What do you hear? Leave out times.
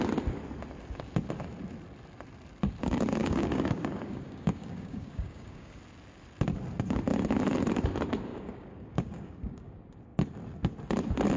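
Aerial fireworks display. Scattered sharp bangs come first.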